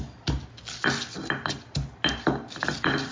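Stone pestle pounding garlic cloves and salt in a heavy stone mortar to crush them into a paste: regular knocks about three a second, turning quicker with grinding between strokes about half a second in.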